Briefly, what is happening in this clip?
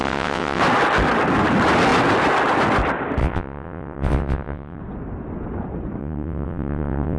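Rapid automatic gunfire in long bursts.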